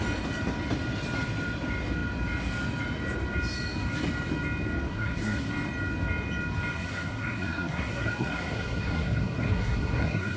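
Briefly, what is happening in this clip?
CPKC 149, a double-stack intermodal freight train of loaded container well cars, rolling past: a steady rumble of wheels on rail.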